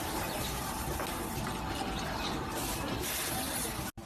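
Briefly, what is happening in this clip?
Electric coil binding machine at work on a cable coil: a steady hiss and faint hum.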